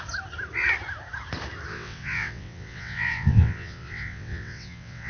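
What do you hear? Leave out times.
Birds calling faintly.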